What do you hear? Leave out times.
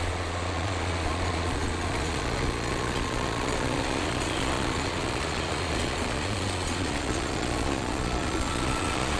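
Case IH Magnum 305 and Steiger 535 tractors working in the field, a steady low diesel engine drone.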